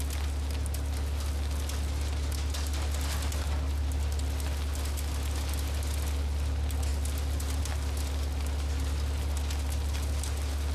zerkleinerungsmaschine und antransport von biomaterialien - wärme ca 50 grad lufttemperatur gefühlte 100 prozent
- soundmap nrw
project: social ambiences/ listen to the people - in & outdoor nearfield recordings
robert - zapp - strasse, städtische kompostieranlage